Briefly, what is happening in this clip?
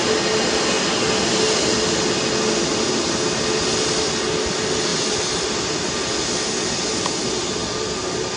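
Airbus A321neo's CFM LEAP-1A turbofans running at taxi power: a steady jet whine over a broad rush.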